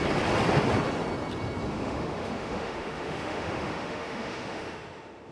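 Wind rushing over an SJCAM SJ4000 action camera's microphone on a moving bicycle, with road and tyre rumble underneath; it fades away near the end.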